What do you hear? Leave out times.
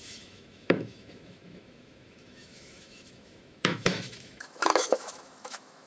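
A plywood piece being hand-sanded.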